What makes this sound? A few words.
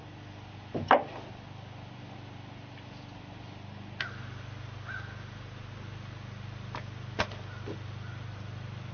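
cordless drill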